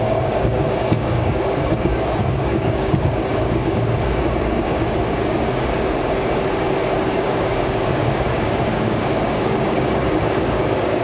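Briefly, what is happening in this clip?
Twin turbofan engines of an F/A-18 Hornet running steadily at takeoff power, heard from inside the cockpit with a few held tones in the noise.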